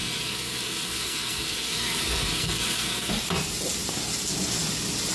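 Sliced leeks sautéing in a stainless steel skillet with a steady, soft sizzle as they wilt. A single sharp click sounds about three seconds in.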